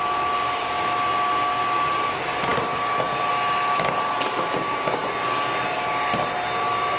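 Kalorik robot vacuum running on a hard floor, loud: a steady suction-fan hiss carrying two steady high whining tones, with a few light clicks as it moves.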